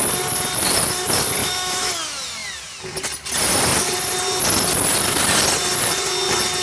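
Cordless drill boring a 3/16-inch hole through a stainless steel shelf, widening a pilot hole. The motor runs steadily, winds down in falling pitch about two seconds in, starts again a second later and stops shortly before the end.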